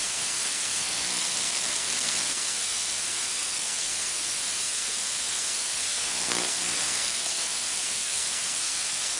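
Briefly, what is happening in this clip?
Steady loud hiss of analog static from an FPV video receiver's audio channel.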